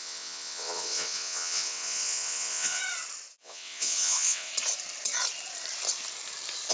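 Sliced onions frying in oil, sizzling steadily, while a spatula stirs them with repeated knocks and scrapes against the pan.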